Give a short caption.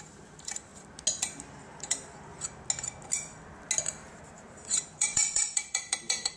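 Wire whisk beating tempura batter in a plastic bowl. It starts as quick, irregular clicks of the whisk against the bowl.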